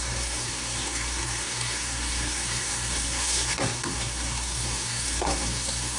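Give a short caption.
Shrimp, onions and peppers sizzling gently in a nonstick frying pan.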